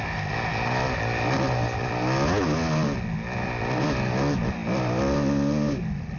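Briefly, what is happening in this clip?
A racing engine running hard for a whole lap stretch, its revs rising and falling over and over as it accelerates, shifts and lets off.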